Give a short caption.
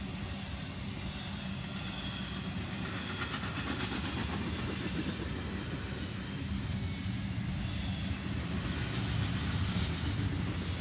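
Intermodal freight cars rolling past at speed, wheels rumbling on the rails with high squealing tones over the rumble.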